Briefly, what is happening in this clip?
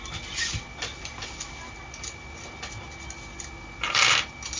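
Phone holder being clamped and adjusted on a fishing rod's handle: scattered small clicks and handling noises.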